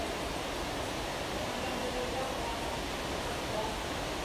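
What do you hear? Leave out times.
A steady, loud rushing noise with faint voices beneath it.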